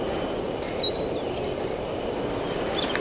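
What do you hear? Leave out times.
Outdoor ambience: a steady background hum of environmental noise.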